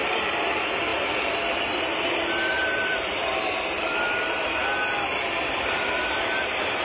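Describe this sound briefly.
Large arena crowd making a steady, dense roar at an even level.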